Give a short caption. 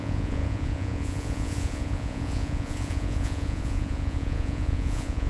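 Inside a Kawasaki–CRRC C151A metro car running into a station.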